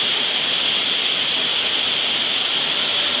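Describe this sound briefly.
Maize flour mill in operation: roller mills and pneumatic conveying pipework running together as a loud, steady machine din with a strong high hiss.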